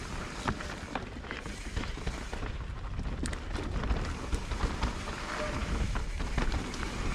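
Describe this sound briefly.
Mountain bike descending a wet, muddy trail: a constant rumble and rattle of tyres and bike over the ground.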